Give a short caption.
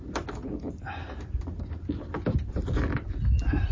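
Plastic push-pin rivet in a pickup's hood edge being pried loose with a trim-removal tool: scattered small clicks and scrapes of tool and plastic against the hood.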